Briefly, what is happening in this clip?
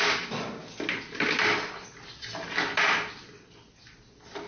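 Rodents scrambling over a plastic water-bottle trap on a clay pot, making irregular knocks and scrapes.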